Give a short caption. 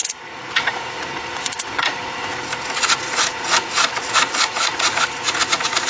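Hand-tool work on a softwood board on a wooden workbench while a cut line is marked out: a dense run of light wooden ticks and scratchy clicks.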